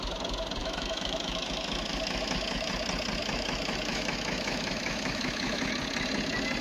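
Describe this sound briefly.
Farm tractor's diesel engine running with a steady, even beat as it hauls a heavily loaded trolley down a dirt mound.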